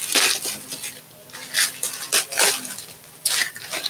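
Cardboard box of washing soda being torn open by hand: a handful of short tearing and rustling noises.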